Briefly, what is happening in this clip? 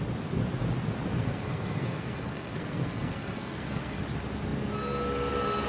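Thunder rumbling in uneven swells, with rain.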